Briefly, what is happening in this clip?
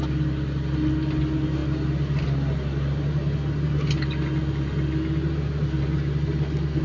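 Hydraulic excavator's diesel engine running steadily at a constant pitch, heard from inside the operator's cab, with a few faint clicks on top.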